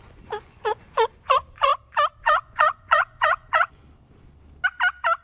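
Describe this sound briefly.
Turkey yelps.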